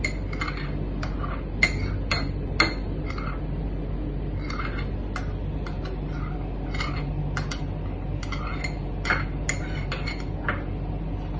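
Spoon scraping and clinking against the inside of a small glass bowl while spreading curd around it: many short, irregular clinks.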